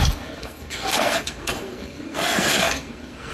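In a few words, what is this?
breathing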